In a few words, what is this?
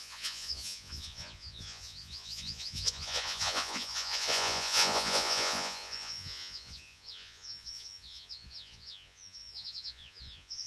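water splashing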